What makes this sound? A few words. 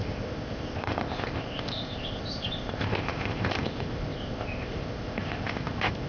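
bird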